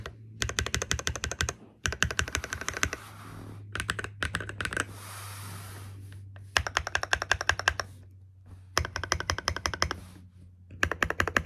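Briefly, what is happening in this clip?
Typing on a compact mechanical keyboard.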